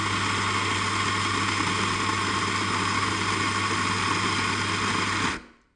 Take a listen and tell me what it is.
Sound effects > Objects / House appliances
Coffee Grinder Machine Italian Eureka
The sound of my amazing Eureka coffee grinder machine
beans, coffee, espresso, grinder, grinding